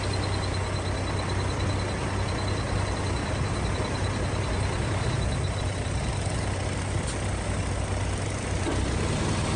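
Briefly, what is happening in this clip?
Heavy diesel engine of earthmoving equipment running steadily.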